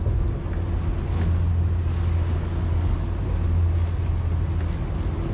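The catamaran's outboard motors hum steadily at low speed. Water sloshes and splashes against the hull in short hissy bursts.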